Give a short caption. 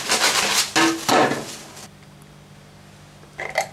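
Kitchen food-preparation sounds: crisp endive leaves being broken off and handled over a plate, and an endive salad being stirred, in many irregular rustling strokes.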